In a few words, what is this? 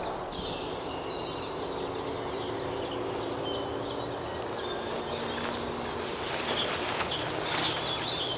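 birds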